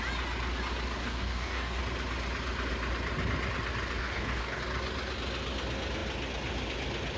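Hino concrete mixer truck's diesel engine running steadily at idle, a low even rumble with no revving.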